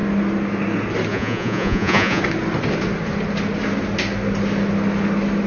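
Freezer cold-room evaporator fan running with a steady electric hum and rush of air. A few light knocks in the middle and a sharp click right at the end.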